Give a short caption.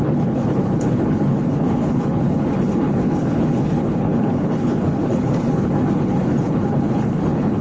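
Steady in-flight cabin noise of a Boeing 737-800: the even rush of airflow and the CFM56-7B turbofan engines, low and unbroken, with a faint steady tone above it.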